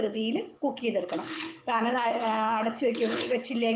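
Steel ladle scraping and clinking against a clay pot as thick curry is stirred, under a woman's voice.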